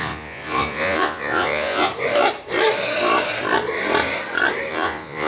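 Pig grunting in a run of short grunts, about two a second.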